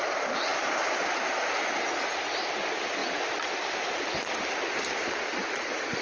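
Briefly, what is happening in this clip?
Shallow river rushing over stones and riffles.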